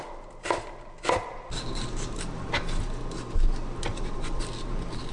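Chef's knife dicing red onion on a wooden cutting board: three crisp chops about half a second apart, then lighter, irregular cuts.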